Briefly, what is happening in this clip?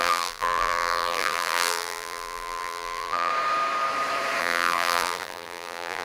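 Electric motor whine of a 1993 Kawasaki KX250 converted to electric, its QS138 mid-drive motor under a Fardriver controller, as the bike is ridden.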